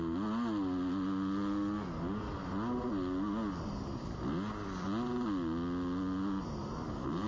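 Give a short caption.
Motocross bike engine under race throttle, its revs repeatedly climbing and falling as the rider accelerates, shifts and backs off.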